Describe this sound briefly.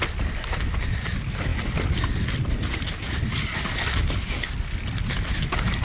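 Mountain bike descending a rough, muddy singletrack: tyres rumbling over dirt and stones, with irregular clicks and knocks of the chain and frame rattling, over a low rumble of wind on the microphone.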